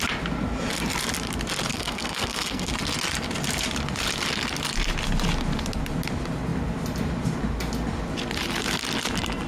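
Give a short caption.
Clear plastic packaging bags crinkling and rustling in irregular bursts as they are handled, with occasional sharp clicks.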